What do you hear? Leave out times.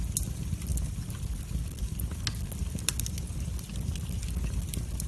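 Split wood logs burning in a fireplace, crackling with frequent irregular snaps and pops over a low steady rumble.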